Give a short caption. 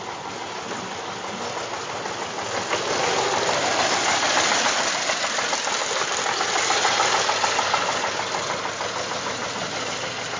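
Small narrow-gauge diesel locomotive's engine running as it approaches, passes close by, and moves away.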